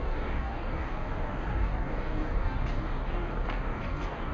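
Steady outdoor city-centre ambience dominated by a low rumble, with a few faint ticks about three seconds in.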